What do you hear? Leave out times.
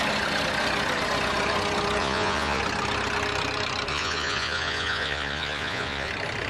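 Vintage tractor engines running as tractors pass close by one after another at parade pace.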